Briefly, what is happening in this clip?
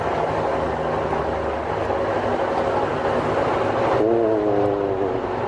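Suzuki Skywave 400 scooter's single-cylinder engine running steadily at riding speed, with wind and road noise, through a short tunnel.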